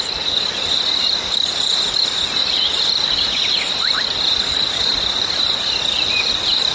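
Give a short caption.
Crickets trilling in one continuous, steady high-pitched chorus, with brief chirps and short falling calls breaking in now and then.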